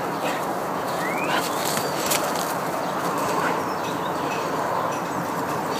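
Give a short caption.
Outdoor garden ambience.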